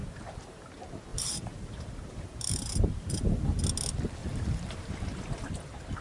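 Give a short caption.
Wind buffeting the microphone throughout, with five short, high-pitched rasps from the surfcasting rod's reel as it is worked at the rod's base.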